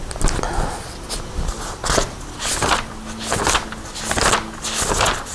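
Scattered short rustles and clicks, about ten spread irregularly, of things being handled on a desk close to the microphone.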